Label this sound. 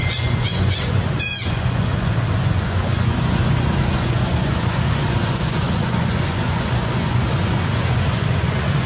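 animal call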